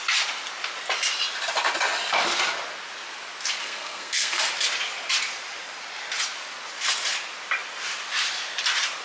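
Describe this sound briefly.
Scattered knocks, taps and clatter of household things being handled and set down: a steel plate and a wooden block on an earthen floor.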